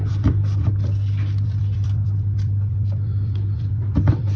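Kitchen knife cutting through layers of dry, buttered filo pastry in a metal baking tray: scattered light crackles and taps, a few early and a cluster near the end, over a steady low hum.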